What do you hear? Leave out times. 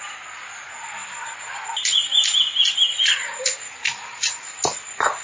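Heavy stone roller of a stone grinding slab (ammi) pounding ginger against the slab.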